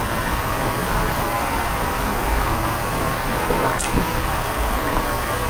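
Steady room hiss with no other sound, apart from one faint small click about four seconds in.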